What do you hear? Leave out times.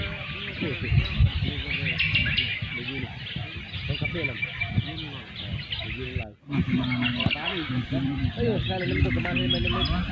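People talking in the open.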